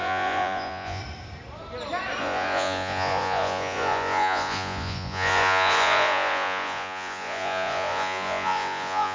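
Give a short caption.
An indoor volleyball rally: the ball is struck and hit again and again in an echoing gym, amid shouts from players and spectators.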